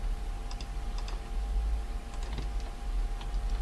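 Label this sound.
computer keyboard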